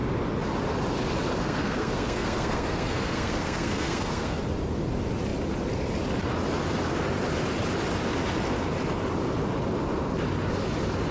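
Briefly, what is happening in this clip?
Surf washing up and back over the sand in a steady loud rush, with wind buffeting the microphone.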